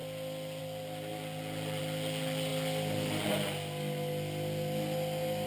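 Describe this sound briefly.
Blade 450 X electric RC helicopter whining steadily from its motor and rotors as it descends toward the camera, growing steadily louder.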